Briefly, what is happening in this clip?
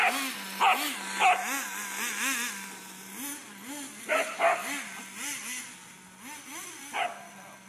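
Small two-stroke nitro glow engine (HPI T-15) of a remote-control car, its pitch rising and falling as it speeds up and slows down.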